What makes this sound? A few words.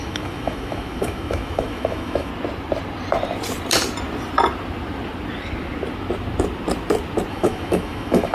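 toy handling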